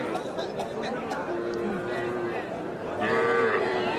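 A calf at a cattle market mooing: a short, loud call about three seconds in over the chatter of a crowd.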